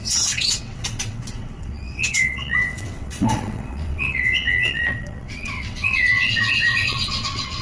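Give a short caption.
White-rumped shamas (murai batu) calling during mating: a busy, unbroken run of varied chirps, short whistles and harsh notes, with a few dull thumps.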